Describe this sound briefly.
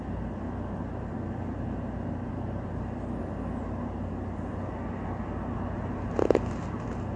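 Steady low hum over a bed of even background noise, like a room's fan or air conditioning.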